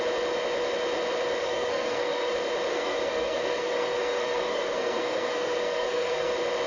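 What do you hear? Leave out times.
Helicopter in flight, heard from on board: the engine and rotors make a steady, loud rushing noise with a whine held at several fixed pitches.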